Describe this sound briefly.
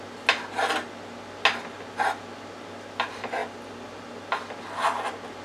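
Chef's knife cutting raw haddock fillet into chunks on a cutting board.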